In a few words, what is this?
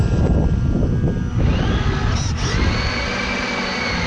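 electric motor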